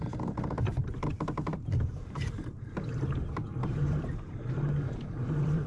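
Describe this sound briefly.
Pedal drive of a Native Watercraft Slayer Max kayak running as it is pedalled.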